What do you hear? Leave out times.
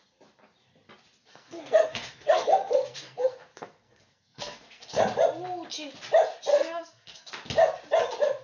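A dog barking repeatedly in short bursts, in groups separated by brief quiet gaps.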